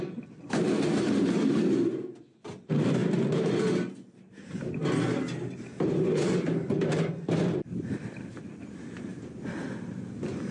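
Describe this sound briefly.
Display-rack panels being handled and shoved into a van's cargo area: stretches of scraping and handling noise broken by several sharp knocks and thuds.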